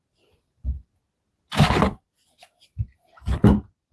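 A few short plastic knocks and scrapes as a Parkside 20 V 2 Ah battery pack is pulled off its charger and handled. The loudest come about two seconds in and just before the end.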